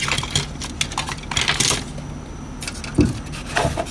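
Light clicks and rattles of plastic model kit parts being handled, in two bunches of quick clicks: one about half a second in and another near the end.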